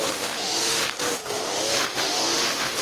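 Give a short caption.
Alpina Star 55DP two-stroke petrol brushcutter running at high speed, spinning 3 mm square trimmer line through tall grass.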